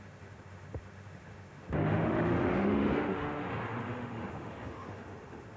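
A 1930s motor car's engine comes in suddenly and loudly about one and a half seconds in, a rough rumble that fades over the next few seconds, over steady film-soundtrack hiss.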